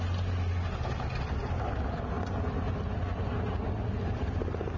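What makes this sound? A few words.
vehicle engine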